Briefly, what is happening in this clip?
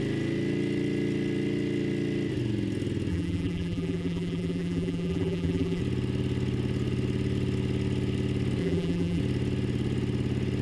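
Yamaha Drag Star V-twin engine idling steadily.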